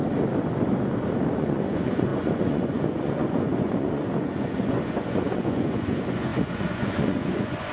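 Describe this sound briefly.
Engines of a heavy-haul truck convoy running steadily as the trucks roll past, with wind buffeting the microphone.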